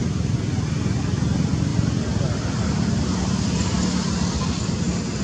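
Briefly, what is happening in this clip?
Steady outdoor background noise: a low, even hum with a hiss over it and no distinct events.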